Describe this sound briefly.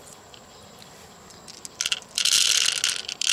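Wet squelching and clicking of hands working through the soft flesh of an opened freshwater mussel, over a steady high-pitched tone.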